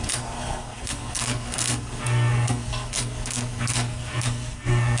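Arc welder striking an arc with a 6013 stick electrode on steel wire: irregular sharp crackles and pops with a few short buzzes as the arc catches and sputters, over a steady low hum.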